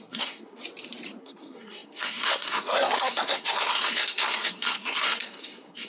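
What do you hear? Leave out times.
Foil-lined potato chip bags crinkling as they are handled and snipped with scissors into thin strips, in irregular bursts with short pauses.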